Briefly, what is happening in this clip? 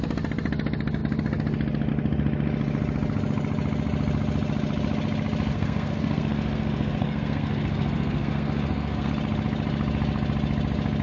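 Small fishing boat's engine running steadily under way, with water rushing along the hull.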